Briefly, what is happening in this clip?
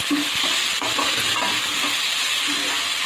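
Sliced onions sizzling in hot oil in a metal kadai, stirred with a metal spatula that scrapes and clicks against the pan now and then.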